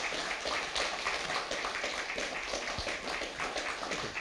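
Audience applauding, many people clapping at once.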